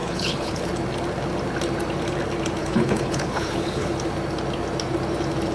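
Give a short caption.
Liquid pouring and trickling through a cloth filter into a plastic backpack sprayer tank. It drains slowly because fish emulsion in the mix is clogging the cloth.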